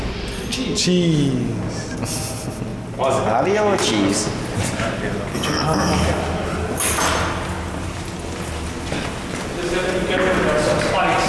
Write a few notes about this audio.
on the way to the roof, in order to mount an antenna for a temporary pirate radio station during kiblix festival